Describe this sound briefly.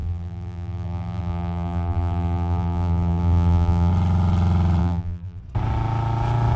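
Volkswagen Vanagon engine running on the move, its pitch rising and falling several times as it is revved and throttled back. The sound breaks off abruptly a few times.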